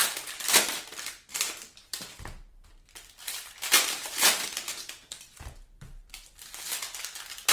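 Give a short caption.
Cellophane wrappers of 2018-19 Panini Prizm basketball cello packs crinkling and tearing as the packs are handled and torn open, in irregular short bursts with brief quieter gaps.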